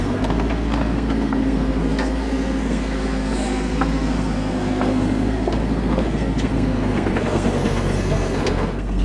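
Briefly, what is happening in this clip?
Kubota KX121-3 mini excavator's diesel engine running under load, with a hydraulic whine that rises and falls in pitch as the arm and bucket move.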